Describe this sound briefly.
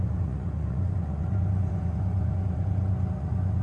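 1955 Ford F-250 pickup's engine idling steadily with an even pulse.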